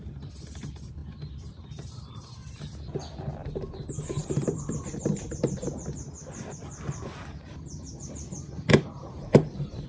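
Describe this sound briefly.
Plastic and metal parts of a cassette deck mechanism being handled: scattered clicks and rattles.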